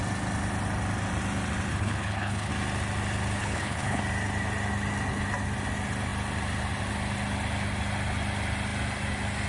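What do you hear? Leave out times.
Small garden tractor engines running steadily under load as Allis-Chalmers garden tractors pull plows and a rear tiller through dry soil.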